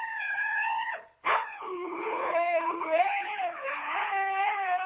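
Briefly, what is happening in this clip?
Red-and-white husky-type dog howling in three long, wavering phrases that slide up and down in pitch.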